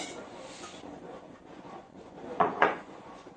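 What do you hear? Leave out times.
Ceramic plates clinking and a metal spoon knocking against a cooking pot while food is dished out.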